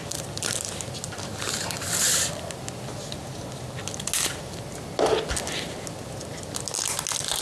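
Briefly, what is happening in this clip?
The wrapping on a 40-card Pokémon deck being torn and crinkled open by hand.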